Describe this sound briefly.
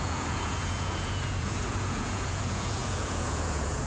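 Steady low rumble of vehicle and traffic noise.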